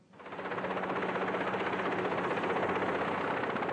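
Westland Wessex military helicopter running close by, its rotor beating fast and evenly; the sound fades in about a third of a second in and then holds steady.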